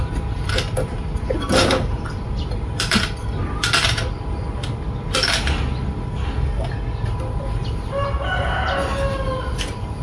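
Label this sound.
rooster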